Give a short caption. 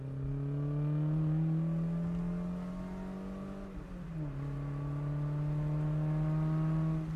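Car engine heard from inside the cabin while driving.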